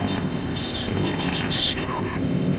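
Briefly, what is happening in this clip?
Several motorcycle engines, many of them dirt bikes, running together as a line of motorcycles rides past, with a few short higher-pitched tones mixed in.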